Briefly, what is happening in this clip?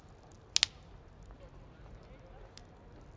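Tavern ambience of eating and drinking: a low, steady background murmur of voices with about half a dozen sharp clinks and knocks of tableware scattered through it.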